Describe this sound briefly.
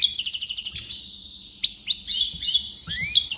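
European goldfinch singing: a long run of twittering phrases, quick rising chirps mixed with several fast, dry, rattling trills, broken by short pauses.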